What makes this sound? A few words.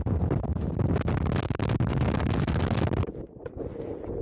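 wind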